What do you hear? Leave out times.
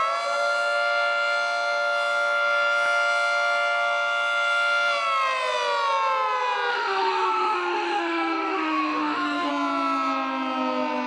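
Federal Signal 3T22 three-tone mechanical siren sounding a noon blast.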